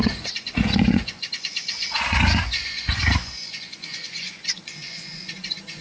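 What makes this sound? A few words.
leopard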